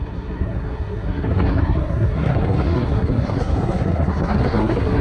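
Low rumble of a moving car with wind buffeting the microphone, heard from inside the car; it grows louder about one and a half seconds in.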